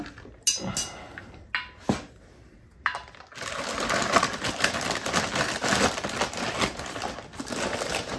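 Clear plastic parts bag crinkling and rustling as it is handled, about four seconds in and on to the end. Before that, a few light knocks and a short quiet gap.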